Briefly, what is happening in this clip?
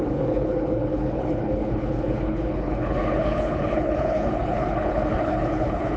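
C951 metro train heard from inside the carriage while running: a steady rumble with motor whine tones.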